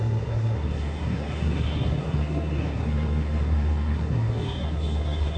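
A steady low rumble like a vehicle engine running, with chalk writing on a blackboard and a couple of brief, faint high chalk squeaks.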